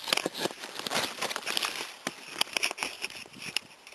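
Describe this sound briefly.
Dry crackling and rustling close to the microphone.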